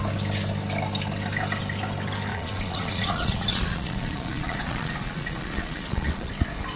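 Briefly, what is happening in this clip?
Water trickling and dripping in a home marine aquarium's sump, with a low steady hum underneath.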